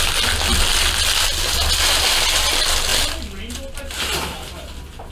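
Foil trading-card pack wrappers crinkling and tearing as packs are opened by hand, dense for about three seconds and then dying down to faint handling.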